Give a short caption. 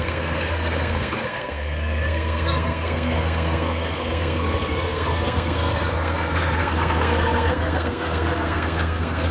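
Komatsu crawler bulldozer's diesel engine running steadily under load, with track and machinery noise.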